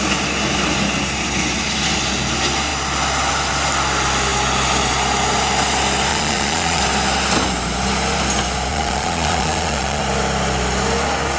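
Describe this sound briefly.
Diesel engine of a 2007 Bobcat T250 compact track loader running steadily at working speed as the machine drives and lifts its bucket.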